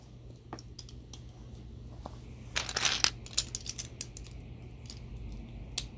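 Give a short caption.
Small plastic Lego pieces clicking and clattering as they are handled.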